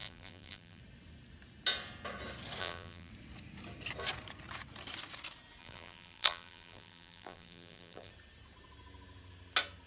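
A knife and wooden tongs knocking against a wooden cutting board as a block of roast beef is moved and sliced: a few sharp taps, the sharpest about six seconds in, over a faint steady hiss.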